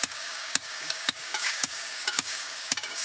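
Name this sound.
spoon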